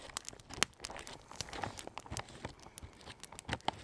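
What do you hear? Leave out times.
A foil-lined dehydrated meal pouch crinkling and crackling in irregular bursts as it is handled while hot water is poured in and the contents are stirred.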